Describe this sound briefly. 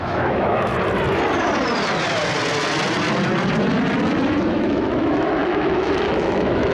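F-35A Lightning II's single Pratt & Whitney F135 turbofan, loud and steady as the jet flies its demonstration manoeuvres.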